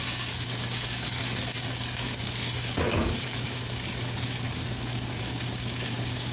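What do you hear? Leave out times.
Food sizzling in a frying pan, the sizzle swelling and easing several times over a steady low hum.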